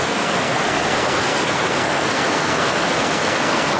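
Shallow river water rushing over rock shoals and ledges in small rapids, a steady, even rush with no pauses.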